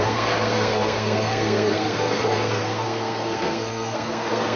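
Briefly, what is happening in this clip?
Corded vacuum cleaner running steadily while pushed over a hard floor: a constant motor hum with rushing air.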